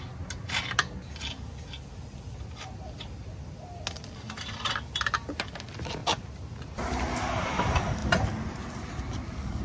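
Lug nuts being spun off a car's wheel studs by hand, with scattered metallic clicks and clinks as they are handled. About six and a half seconds in comes a louder scraping rub of a couple of seconds as the wheel is pulled off the hub.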